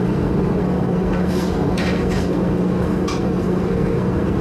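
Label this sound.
kitchen appliance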